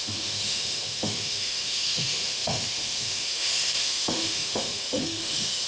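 Sliced red onions sizzling in hot oil in a nonstick frying pan, being fried toward golden brown. A wooden spatula knocks and scrapes against the pan several times as they are stirred.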